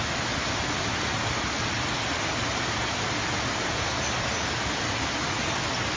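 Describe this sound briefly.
Steady rush of a small artificial waterfall, with a few faint high chirps now and then.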